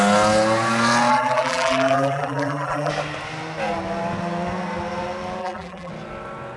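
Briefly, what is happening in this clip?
Race car engine accelerating hard.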